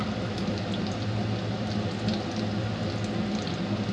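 Eggs frying in hot oil in a nonstick pan: a steady sizzle with small crackles, over a steady low hum.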